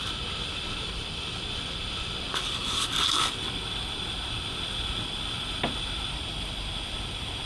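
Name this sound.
ambience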